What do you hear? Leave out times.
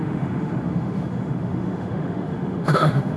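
Steady road and engine noise heard from inside a moving car.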